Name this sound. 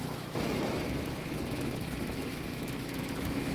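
buggy engine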